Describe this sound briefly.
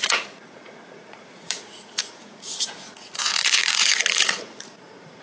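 Transparent decoration sticker being peeled off its backing sheet with a crinkly tearing sound.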